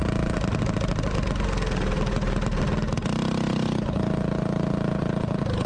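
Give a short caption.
Mini bike's small engine running as the bike is ridden, its pitch rising and falling with the throttle.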